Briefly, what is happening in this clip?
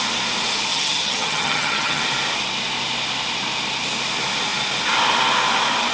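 Belt grinder running while a knife handle is sanded against the abrasive belt.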